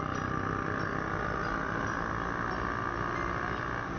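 Ride audio from a helmet-mounted camera on a Honda CBR250R at road speed: the single-cylinder engine running steadily under a heavy rush of wind noise.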